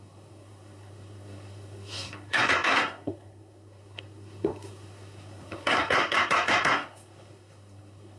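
Metal wire cooling rack tapped against a wooden worktop in a quick run of about eight knocks, shaking the excess mirror glaze off a freshly glazed dessert. A shorter cluster of knocks comes about two and a half seconds in, over a low steady hum.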